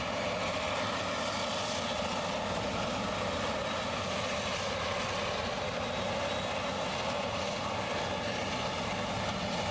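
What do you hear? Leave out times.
Claas Jaguar 970 forage harvester with its MAN V8 engine running steadily under load while chopping maize, a continuous drone of engine, cutting drum and crop blower.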